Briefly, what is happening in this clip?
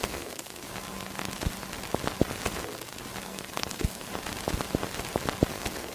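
Old-film soundtrack noise: steady dense crackling and hiss with a faint low hum that cuts in and out in a repeating pattern.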